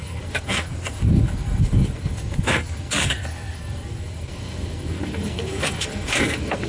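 Tools being loaded into an enclosed cargo trailer: irregular knocks and clanks of handles and equipment against the trailer, over a low steady rumble.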